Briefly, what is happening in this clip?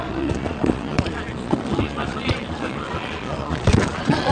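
A football being kicked on an artificial-turf pitch: a few sharp thuds.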